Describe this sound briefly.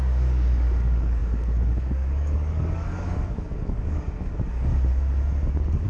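Classic Mercedes-Benz car driving, its engine giving a steady low drone under wind and tyre noise.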